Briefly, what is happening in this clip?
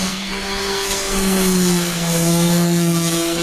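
Electric random orbit sander running on a wooden tabletop, sanding the old finish off.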